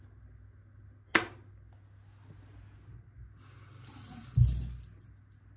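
A sharp click about a second in, then a tap running briefly into a sink for about a second, with a low thump partway through.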